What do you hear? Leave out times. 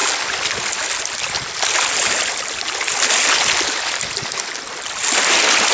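Small lake waves lapping and washing over a pebble shore and around half-sunk cardboard boxes.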